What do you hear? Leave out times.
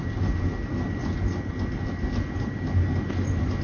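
A metal slotted spoon stirring chopped vegetables in a steel pan, with light scrapes and ticks over a steady low rumble.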